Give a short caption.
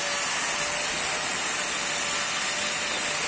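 Handheld electric angle grinder running at full speed with a steady high whine, its disc working the edge of a granite strip.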